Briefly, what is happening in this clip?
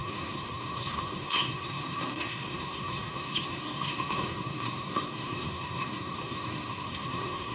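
Pre-fried zalabia (luqmat al-qadi) dough balls frying in hot oil in a stainless-steel pan with a steady sizzle.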